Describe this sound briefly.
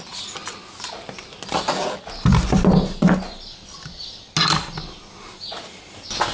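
Small clicks, clinks and rattles of handling: a soldering tip cartridge pushed into the iron's handle, and cable plugs and connectors fitted into a soldering station and its tool holder.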